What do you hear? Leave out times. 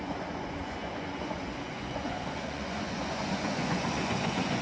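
Container freight wagons rolling steadily past, their wheels clattering over the rails.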